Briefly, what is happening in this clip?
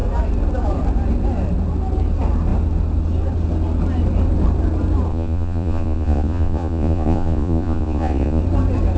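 Running noise of a JR West 103 series electric train heard inside its cab.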